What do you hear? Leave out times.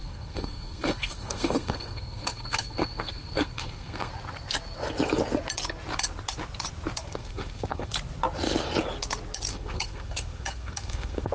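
Metal spoon scraping and clinking against a ceramic bowl as the last of the fish-paste dip is scraped out, many short taps and clicks, mixed with close-up chewing and mouth sounds.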